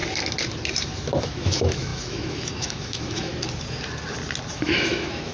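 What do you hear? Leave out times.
Light plastic clicks and rustles from a small plastic spray bottle being taken apart by hand, its pump sprayer pulled off.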